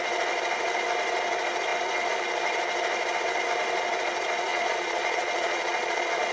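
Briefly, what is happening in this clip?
HO-scale brass E9 model's LokSound 5 sound decoder playing a steady diesel engine idle through the model's tiny onboard speaker. The sound is thin, with almost no bass.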